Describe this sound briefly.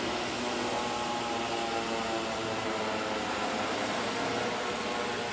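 Twin turboprop engines of a small high-wing commuter plane running as it taxis onto the runway: a steady, loud drone with a low hum.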